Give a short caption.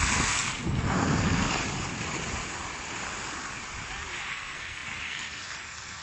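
Wind buffeting the microphone during a ski descent on a groomed piste, with skis hissing over the packed snow. The noise dies down steadily as the skier slows at the run-out.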